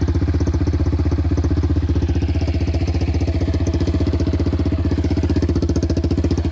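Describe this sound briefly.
Sport quad (ATV) engine running loud and steady at an even speed, its rapid firing pulses heard up close.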